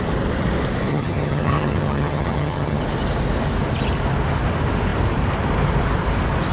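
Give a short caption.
Twin-chain lift of a raft water ride hauling the boat up the lift hill: a steady mechanical rumble.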